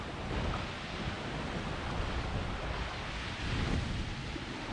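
Wind buffeting the microphone in gusts, over the wash of the sea against the rocks.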